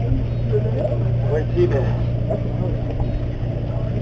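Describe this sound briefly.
Steady low drone of a sportfishing boat's engine running, one even tone throughout, with people talking over it.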